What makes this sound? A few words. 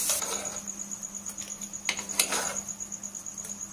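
frying oil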